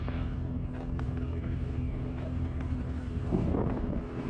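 Two-stroke snowmobile engine idling steadily, with a brief louder patch about three and a half seconds in.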